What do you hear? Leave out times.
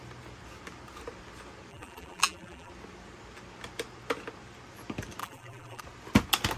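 Small plastic clicks and taps from a screwdriver working on a Dyson cordless vacuum's handle and battery pack. A few scattered clicks come first.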